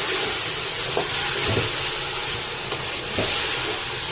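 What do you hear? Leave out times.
Food sizzling in a pressure cooker pot on the stove as chopped spinach is mixed in, with scattered clicks and knocks against the pot.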